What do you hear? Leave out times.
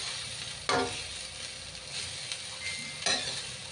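Metal spoon stirring sliced bamboo shoots in a wok, scraping and clinking against the pan at irregular intervals over a steady sizzle of sautéing.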